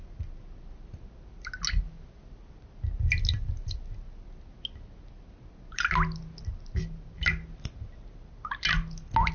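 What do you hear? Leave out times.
A wooden spoon dipping into water in a wide ceramic bowl, with irregular drips and plops.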